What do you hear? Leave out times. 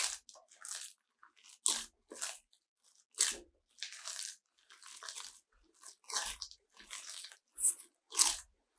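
Hands mixing a wet, seed-laden bread dough of soaked flaxseed, oats and sesame with flour in a glass bowl.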